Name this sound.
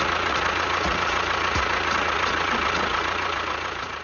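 rooster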